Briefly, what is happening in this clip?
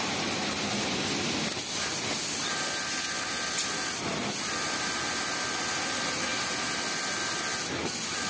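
Yamato industrial flatlock sewing machine stitching a T-shirt hem, running in several short spells with a steady whine and stopping briefly between them as the fabric is repositioned. Under it is a constant loud machine din.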